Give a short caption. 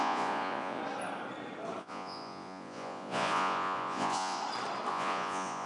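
Racquetball rally: irregular sharp cracks of the ball off racquets, the wall and the floor, echoing in a large hall, over a background of voices.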